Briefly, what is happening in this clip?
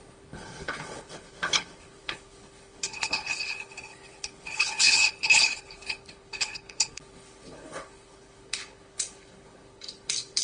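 Metal parts of a microscope table stand clinking, knocking and scraping as it is assembled: the steel pillar and heavy base plate handled and fitted together.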